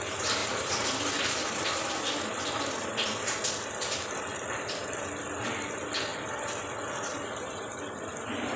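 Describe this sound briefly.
Tomato and spice masala bubbling and sizzling in oil in a pot.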